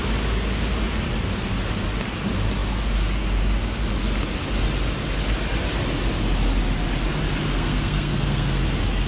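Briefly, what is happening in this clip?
Steady outdoor noise: wind rumbling on the microphone, mixed with the hiss of car tyres on a wet road.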